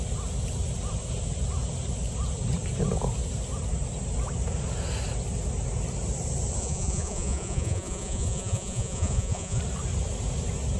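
Steady outdoor background noise, with a faint short chirp repeating about twice a second through the first half.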